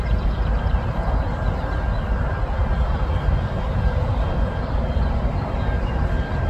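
Honey bee swarm on the move, thousands of bees in flight: a steady, even drone with a low rumble beneath it.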